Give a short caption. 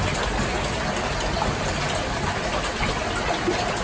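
Steady trickling and bubbling of water in a home aquarium, from the air bubbles and the water circulation.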